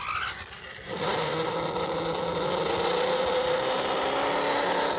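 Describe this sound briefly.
A car engine running at high, fairly steady revs.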